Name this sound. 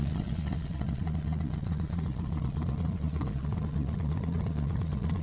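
motorcycle engine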